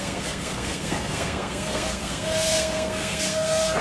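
A whiteboard eraser wiping across a whiteboard in repeated swishing strokes, erasing the writing.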